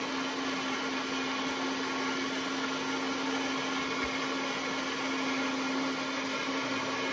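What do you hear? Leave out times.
Countertop blender motor running steadily while blending a thick fruit smoothie.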